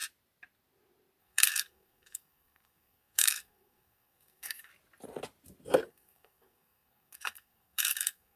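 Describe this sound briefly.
Small metal lock parts and tools clinking and tapping on the work surface while an ASSA 6000 lock cylinder is taken apart.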